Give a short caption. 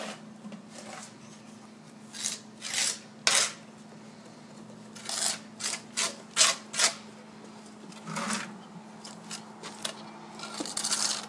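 Scattered plastic clicks and short scrapes, some in quick runs, as ATR tile-leveling caps are twisted down on their spindles and tiles are handled.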